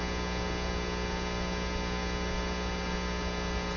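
Steady electrical mains hum with a buzzing edge, unchanging throughout: the background hum of the sermon recording, heard while the preacher pauses.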